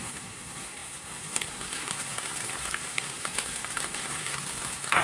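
Diced onions and freshly added chopped green peppers sizzling and crackling in hot oil in a frying pan, with a brief louder burst near the end.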